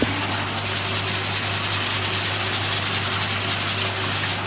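Salt mill being twisted over a pan: a faint, rapid, even grinding rasp that stops about four seconds in.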